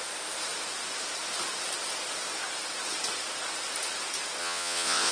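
A puppy's claws ticking lightly now and then on a tile floor over a steady low hiss, with a few quicker, louder taps near the end.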